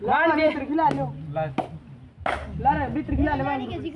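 Men's voices shouting and calling over a kabaddi raid in play, broken by a few sharp slaps, the loudest about two and a half seconds in.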